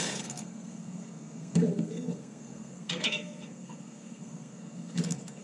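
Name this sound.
electric ratchet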